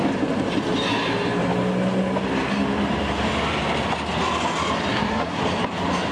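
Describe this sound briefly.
Cement freight train passing slowly.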